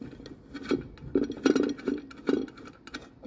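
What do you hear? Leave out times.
Irregular metal clinks, clicks and light scrapes as the metal enclosure of a Transtector DC Defender surge protector is handled and its lid opened.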